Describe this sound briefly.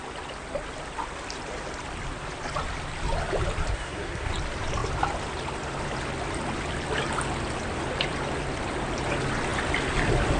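River water running and lapping against a drift boat's hull.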